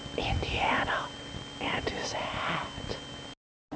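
A person whispering in two short phrases, with a faint steady high-pitched whine behind. The sound cuts off abruptly shortly before the end.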